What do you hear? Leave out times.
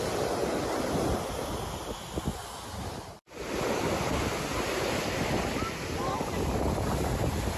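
Ocean surf breaking and washing up a sandy beach, with wind buffeting the microphone.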